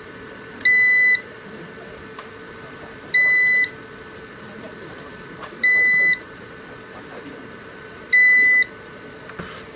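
Vertiv Liebert UPS alarm buzzer beeping: four identical short, high-pitched beeps, about two and a half seconds apart, over a faint steady hum.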